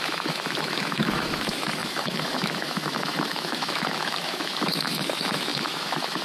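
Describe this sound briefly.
Steady rain falling on open lake water: a dense, even patter of drops. A few louder knocks stand out.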